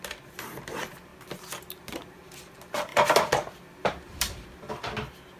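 A plastic paper trimmer and a sheet of cardstock being handled: a scatter of light clicks, slides and paper rustles, with the loudest clatter about three seconds in as the trimmer is moved aside.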